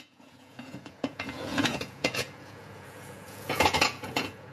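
Cutlery clinking and scraping against dishes: a few separate knocks in the first half, then a louder cluster of clinks near the end.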